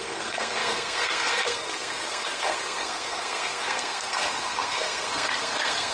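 Plantain slices deep-frying in a pot of oil, a faint steady sizzle, with scattered light clicks and scrapes of a perforated metal spatula stirring them against the pot.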